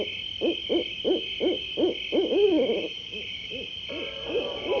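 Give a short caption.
A steady, high, pulsing chirr runs throughout.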